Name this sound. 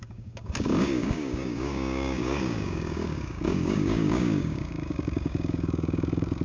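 motorcycle engine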